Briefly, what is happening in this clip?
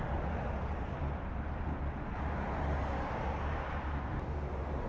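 Steady wind rumble on a bike-mounted action camera's microphone while riding, over the noise of car traffic passing on the road, which swells and fades as vehicles go by.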